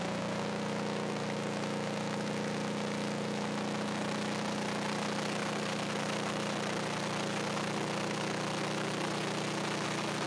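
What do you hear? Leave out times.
Detroit Diesel 8V-92 TA two-stroke V8 diesel running a 313 kVA generator set.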